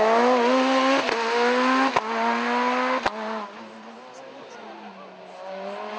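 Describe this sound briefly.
Peugeot 207 rally car accelerating hard out of a hairpin, its engine climbing in pitch.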